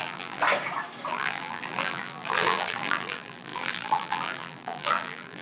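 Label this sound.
water sloshing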